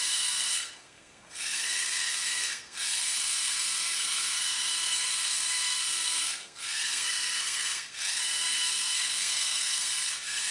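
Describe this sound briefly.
Two Lego EV3 motors driving a long Lego Technic vehicle through a gear reduction: a mechanical whine of motor and gears.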